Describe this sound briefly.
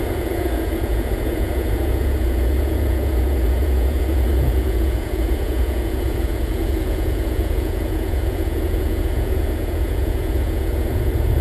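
Car engine and road noise picked up by a camera mounted outside on the hood: a steady low rumble as the car drives slowly.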